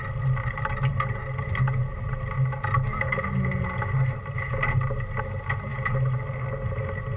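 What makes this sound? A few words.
off-road vehicle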